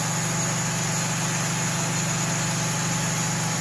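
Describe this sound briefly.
Engine of a portable bandsaw sawmill running steadily.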